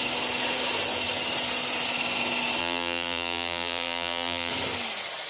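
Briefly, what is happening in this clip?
Hand-held immersion blender running at a steady pitch, its blades churning dry powdered laundry-soap mix in a galvanized metal bucket with a gritty hiss.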